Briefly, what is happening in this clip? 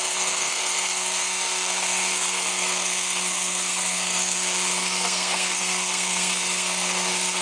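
Angle grinder running under load while a steel knife blade is pressed onto its spinning disc and ground away, giving a continuous harsh grinding hiss over the motor's steady hum.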